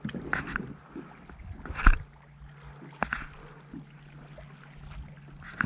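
Scattered knocks and clunks of gear being handled aboard an Old Town Sportsman PDL 106 pedal-drive fishing kayak, the loudest a single sharp knock about two seconds in.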